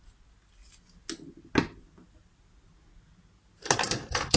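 Small plastic toy figures knocking and clicking against a wooden tabletop as they are handled: two light knocks, then a quick run of sharper clicks near the end.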